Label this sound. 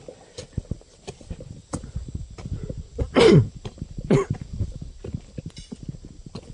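cough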